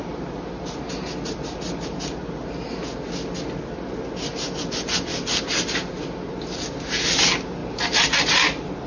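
Kitchen knife cutting through lemon slices on a plastic cutting board: clusters of short scraping strokes and taps, the loudest near the end, over a steady low background hum.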